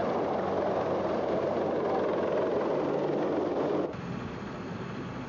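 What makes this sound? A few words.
helicopter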